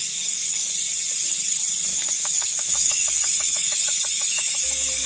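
Steady high buzz of night insects, with a rapid run of clicking, clucking pulses, about ten a second, from an unseen animal for a couple of seconds in the middle. A steady low tone comes in near the end.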